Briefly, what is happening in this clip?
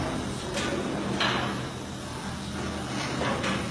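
Hose-fed gas flame torch burning with a steady rushing noise as its flame is passed over wooden nesting planks to burn off fungus. Several sharp knocks and scrapes come from the wooden planks.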